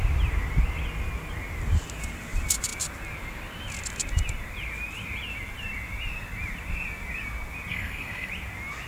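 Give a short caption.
Many small birds chirping and twittering together in a dense, unbroken chorus, with irregular low rumbling thumps underneath.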